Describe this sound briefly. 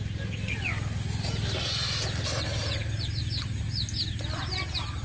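Birds chirping in many quick, high, falling notes, with some lower clucking like chickens, over a steady low rumble.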